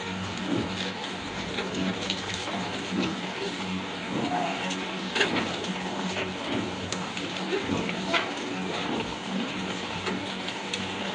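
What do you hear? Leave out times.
Chicken pieces simmering in oyster sauce in a pan.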